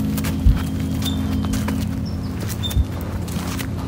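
Soft footsteps and light clicks as the camera is carried along, with two low thumps, over a steady low hum. A few short high chirps sound now and then.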